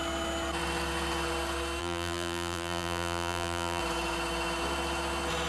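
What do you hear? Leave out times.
Roland SRM-20 desktop milling machine running steadily, its spindle whining as a 1/32-inch end mill cuts the outline through a copper-clad FR1 circuit board. The low hum under the whine shifts several times as the cut moves along.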